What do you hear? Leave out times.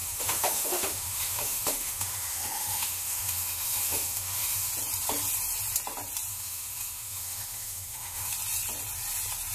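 Hard bird lime and a little coconut oil sizzling with a steady hiss in a tin milk can over a gas burner, heated to soften the lime, while a stick stirs it and knocks against the can's sides now and then.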